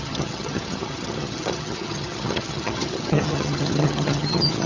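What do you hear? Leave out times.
Thunderstorm ambience: steady rain with a low rumble beneath it, and a few short bird chirps.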